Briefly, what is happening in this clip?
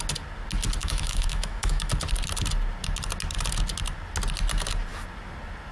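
Continuous typing on a low-profile computer keyboard with white chiclet keys: a dense, rapid stream of key clicks with short breaks now and then.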